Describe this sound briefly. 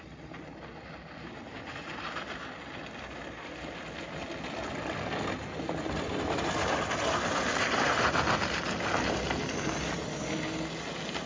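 Electric go-kart, converted with a 3000 W BLDC motor kit, driving across loose gravel.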